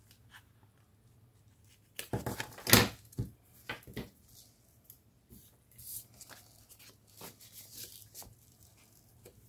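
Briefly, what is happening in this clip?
Paper being handled at a desk: scattered rustles and small clicks.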